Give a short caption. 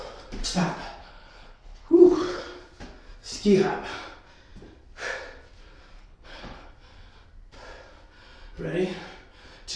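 A man breathing hard through a set of single-leg squats.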